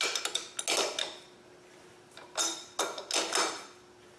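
Adjustable wrenches clinking and clicking against the nut and threaded rod of a homemade harmonic balancer installer as the nut is turned to draw the balancer onto the crankshaft. The clinks come in two spells, one at the start and another about two and a half seconds in.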